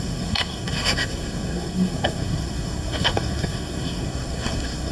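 A few light, sharp clicks and taps of small metal gun parts and a glue tube being handled against a wooden board, the loudest about half a second in, over a faint steady high hiss.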